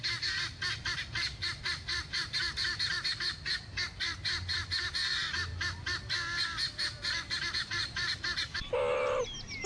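Helmeted guineafowl calling in a rapid, harsh chatter, about four or five calls a second without a break for some nine seconds. Near the end it gives way to a few longer, lower-pitched calls of a different kind.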